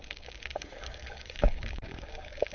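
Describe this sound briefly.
Sea water sloshing and bubbling around a camera filming underwater.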